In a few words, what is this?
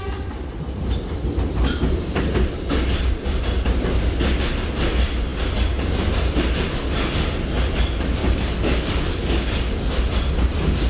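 subway train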